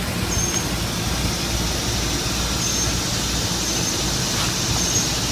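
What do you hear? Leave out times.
Outdoor garden ambience.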